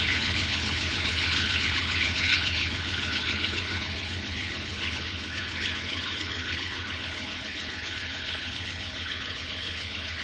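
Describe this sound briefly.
Norfolk Southern diesel locomotive and its freight cars rolling away along the track: a steady low engine drone with wheel and rail noise over it, fading slowly as the train recedes.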